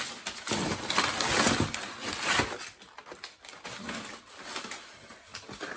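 Crumpled brown packing paper rustling and crinkling as it is pulled out of a cardboard box, loudest for the first three seconds, then quieter handling.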